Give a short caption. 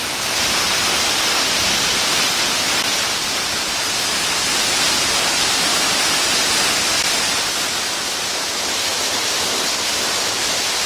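Waterfall: white water rushing steadily down stepped rock ledges and falling as a tall curtain. The level dips and rises slightly a few times.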